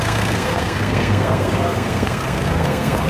Badstraße, Berlin - shop keeper shouting, church bells ringing. In front of a Turkish supermarket. [I used the Hi-MD-recorder Sony MZ-NH900 with external microphone Beyerdynamic MCE 82]
Berlin, Germany